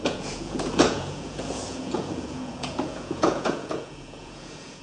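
Irregular plastic knocks and rattles from a child's plastic ride-on toy car being handled and shifted, the loudest knock about a second in.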